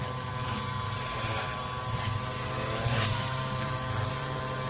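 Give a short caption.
Gaui X3 electric RC helicopter flying low passes: a high whine from its Scorpion brushless motor and drivetrain.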